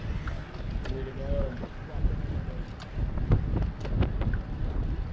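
Wind buffeting the microphone of a bike-mounted camera at race speed, a steady low rumble with road noise. Several sharp clicks break through in the second half.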